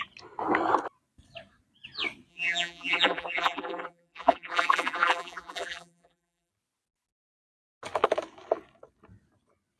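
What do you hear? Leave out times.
Hands sloshing and squeezing red dirt in muddy water in a plastic tub: wet swishing and squelching in irregular bursts.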